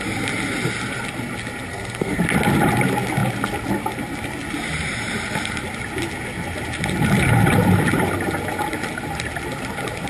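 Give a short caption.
A scuba diver's exhaled breath bubbling out of the regulator, heard underwater.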